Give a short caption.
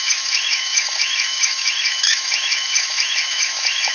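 Flashforge 3D printer running a print: stepper motors whining and chirping in a quick repeating pattern over a steady high hum, with a few sharp clicks.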